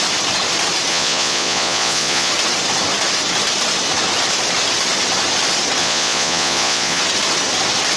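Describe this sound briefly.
Power looms running: a loud, steady, dense mechanical clatter of weaving machinery, with no break or change.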